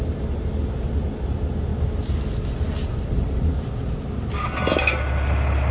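Pickup truck engine running with a steady low rumble, heard from inside the cab. A brief rustle comes about five seconds in.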